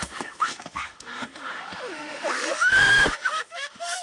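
A group of boys laughing hysterically in squeals and yelps, with the loudest, high-pitched shriek about three seconds in.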